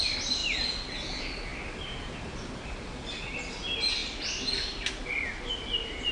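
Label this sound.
songbird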